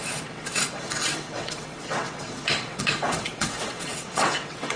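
Small hand tool scraping and tapping on the metal body of an antique wind-up toy car, faint irregular short scrapes and clicks as paint stripper is worked into the old paint.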